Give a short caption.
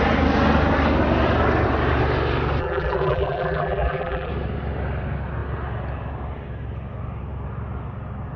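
Helicopter passing overhead.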